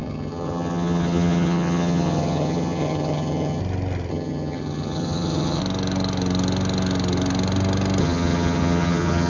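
Huter GLM-6.0 SP lawn mower's four-stroke petrol engine running steadily at a constant speed while cutting grass. It grows louder about half a second in and dips briefly just before the middle.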